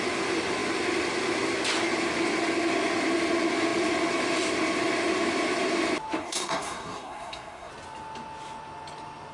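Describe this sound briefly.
Propane gas forge burning with a steady rush, with a few sharp metallic clanks of the blade and tongs against the forge.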